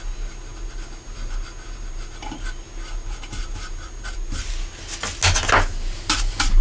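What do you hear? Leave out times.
Fingertip rubbing powder into a seam on a resin model part: a faint, irregular scratchy rubbing.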